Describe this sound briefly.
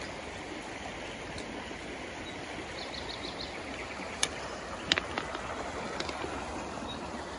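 Small river rushing steadily over gravel shallows, with songbirds singing short rapid trills over the water noise. A few sharp clicks come in the later part.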